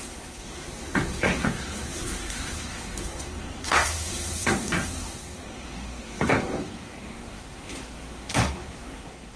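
A silicone spatula knocks and scrapes in a small non-stick frying pan as a pancake is loosened and turned, then the pan knocks against a plate as the pancake is slid off. There are about half a dozen short, sharp knocks, the loudest about three and a half seconds in.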